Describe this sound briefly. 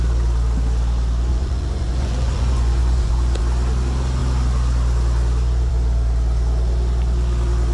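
Toyota Land Cruiser 80's engine running at low revs as the truck crawls off-road, a steady low drone that rises and falls a little.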